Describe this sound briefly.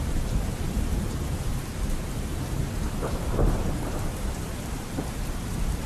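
Heavy rain pouring steadily while thunder rumbles low in several long rolls.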